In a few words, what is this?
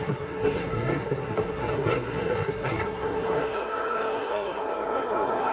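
train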